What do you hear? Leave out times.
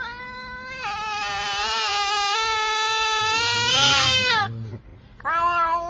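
Black-and-white domestic cat meowing up at the camera.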